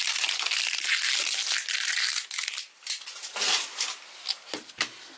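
Plastic wrapper crinkling as it is peeled off a Mini Brands capsule ball: dense crackling for about the first two and a half seconds, then a few scattered crinkles and clicks.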